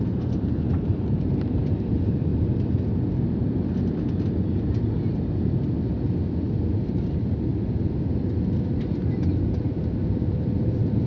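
Airbus airliner cabin noise at a window seat: a steady, loud low rumble of the jet engines and rushing air, with a faint steady hum running through it.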